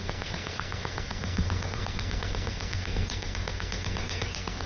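A cat scratching at its neck with a hind paw, its collar ring and tag clinking in a fast run of faint clicks, about ten a second, louder in the second half.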